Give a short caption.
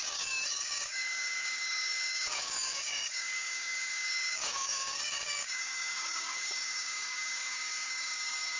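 Angle grinder running with a steady high whine, its cutting disc biting into the metal of an old frying pan in many short cuts.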